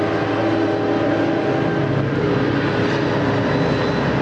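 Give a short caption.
Claas Jaguar 890 self-propelled forage harvester chopping grass, its engine and chopper running with a steady drone, with a New Holland tractor pulling the silage trailer alongside.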